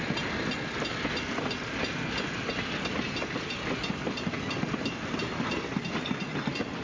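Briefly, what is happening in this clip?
Steam train passing close by: locomotive and passenger cars rumbling over the rails, with wheels clicking steadily over rail joints.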